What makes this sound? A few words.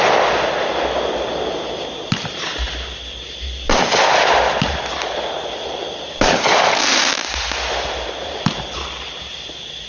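fireworks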